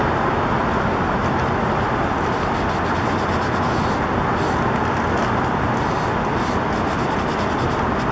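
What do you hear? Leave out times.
Steady city traffic noise.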